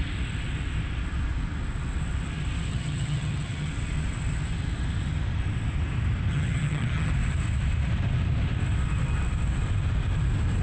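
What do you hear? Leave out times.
Twin General Electric CF34-10E turbofan engines of an Embraer E190 at takeoff thrust.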